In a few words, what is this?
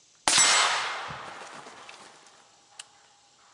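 rifle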